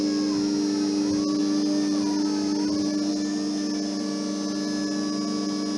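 Electric power steering pump from a Toyota MR2 running on 12 V: a loud motor whine over a steady low hum, its pitch dipping twice and then settling. The owner calls its noise quite a racket.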